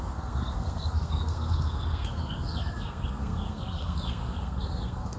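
A songbird singing a rapid run of short, down-slurred high notes over a steady low rumble, with a few faint ticks.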